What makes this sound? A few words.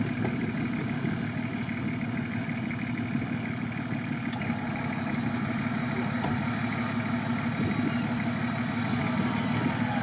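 SUV engine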